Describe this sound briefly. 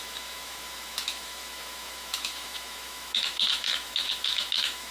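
Computer keyboard keys being typed.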